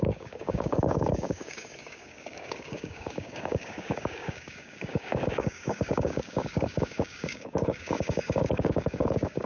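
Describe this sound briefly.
Handling noise on a phone's microphone: irregular knocks, taps and rubbing in clusters as the phone is gripped and moved about.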